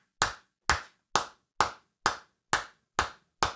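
Hands clapping in a steady rhythm, a little over two sharp claps a second with silence between them.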